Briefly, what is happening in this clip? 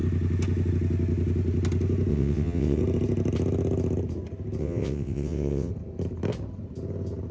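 A 2017 Yamaha FZ-07's parallel-twin engine idling steadily with a rapid, even exhaust pulse.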